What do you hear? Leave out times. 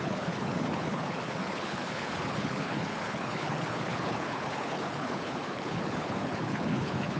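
Steady wash of surf on a pebble beach.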